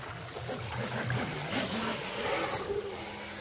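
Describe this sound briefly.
Pro Boat Jet Stream radio-controlled jet boat running on the water.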